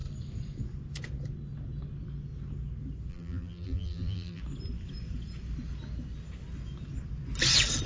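Outdoor river ambience: faint bird chirps over a steady low rumble, with a single click about a second in. A sudden loud rush of noise starts near the end.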